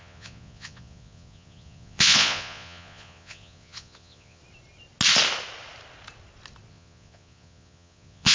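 Three suppressed 6.5 Creedmoor rifle shots about three seconds apart, each a sharp crack with a short fading tail. They are fired through an AB Suppressors Raptor suppressor in its reflex configuration, mounted back over the barrel.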